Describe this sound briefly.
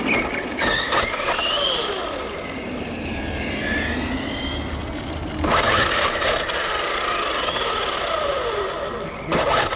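Several radio-controlled cars being driven hard, their motors whining and repeatedly gliding up and down in pitch as they speed up and slow down, with occasional sharp knocks.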